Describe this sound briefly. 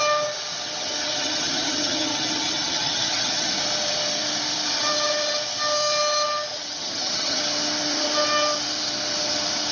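CNC router spindle carving a relief pattern into a wooden panel: a steady whine over a hiss of cutting.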